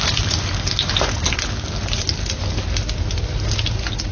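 Hot oil sizzling with many small crackling pops around samosas deep-frying in a kadhai, as they are scooped out on a wire strainer to drain.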